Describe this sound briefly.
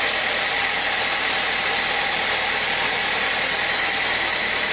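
Large horizontal band sawmill running steadily as its blade rips lengthwise through a teak log: a constant machine drone with a steady high whine, unchanging throughout.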